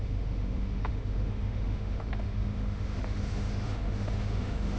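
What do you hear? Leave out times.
Hyundai Santa Fe's engine idling, a steady low rumble with a hum, heard from inside the cabin, with a few faint clicks.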